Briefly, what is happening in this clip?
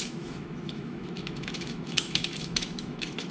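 Small metal bolts and nuts clinking and rattling in irregular bursts as they are handled and threaded hand-tight through plastic corner brackets on an aluminum bed frame, over a steady low hum.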